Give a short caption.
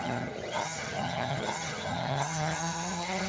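Two-stroke petrol engines of 1/5-scale RC cars revving up and down again and again in short blips as they are driven.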